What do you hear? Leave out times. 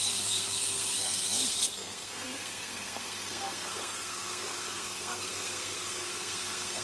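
Track-laying work on a miniature railway: scattered metal clicks and knocks.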